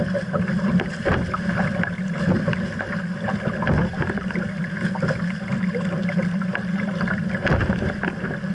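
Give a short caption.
Water rushing and splashing along the hull of an RS Aero sailing dinghy driven hard upwind, with wind buffeting the deck-mounted microphone.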